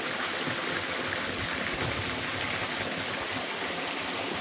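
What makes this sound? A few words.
waterfall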